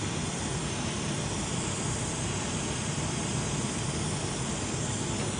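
Hot air rework station blowing at maximum temperature and airspeed: a steady, even hiss of air, preheating a very thick circuit board so its solder can be melted.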